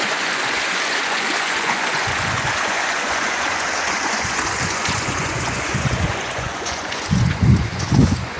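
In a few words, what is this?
creek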